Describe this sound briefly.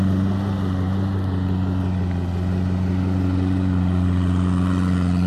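Toyota Hilux Surf's engine held at steady high revs while the 4x4 spins donuts on snow.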